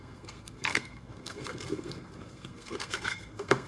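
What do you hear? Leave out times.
Hands sliding a printed sleeve off a small hard plastic carry case on a wooden table.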